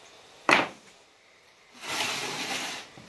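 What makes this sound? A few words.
battery case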